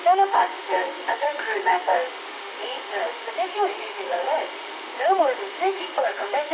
W Bank Rd, Belfast, UK - Stenaline Ferry – Belfast to Cairnryan – Pandemic Intercom
Recorded with a Sound Devices MixPre-3 and a pair of DPA 4060s.